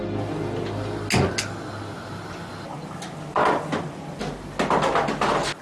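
Kitchen clatter of dishes and utensils being handled on a counter: a couple of sharp clinks, one loud knock about three and a half seconds in, then a quick run of clattering knocks.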